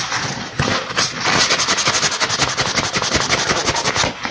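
Paper towel rubbed quickly back and forth over a small etched copper circuit board, wiping it clean with ethanol: a faint run of rapid, even scrubbing strokes, with one sharper tap near the end.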